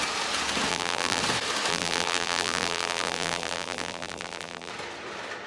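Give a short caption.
Lionel O-gauge model train running on three-rail tinplate track.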